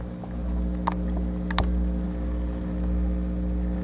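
Steady low hum of background noise, with two faint clicks about one and almost two seconds in.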